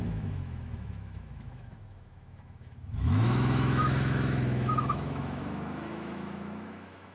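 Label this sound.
car engine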